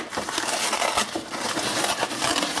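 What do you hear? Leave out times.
Cardboard box of a Hungry-Man frozen dinner being torn open by hand: irregular tearing, scraping and crinkling of paperboard with many sharp clicks.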